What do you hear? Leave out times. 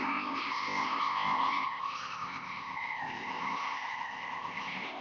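Competition car on a slalom course.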